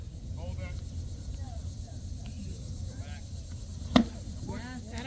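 One sharp pop a little past halfway through: a pitched baseball smacking into the catcher's leather mitt. Spectators' voices call out faintly before it and shout just after it, over a low steady rumble.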